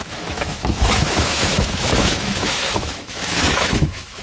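Packaging being handled and rustled while a box is unpacked: a constant crinkling noise with many short knocks and rustles.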